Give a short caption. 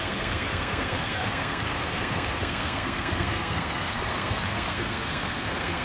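Steady, even rushing of water, with no rhythm or change in level.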